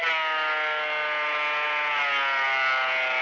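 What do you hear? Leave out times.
Benchtop thickness planer running free.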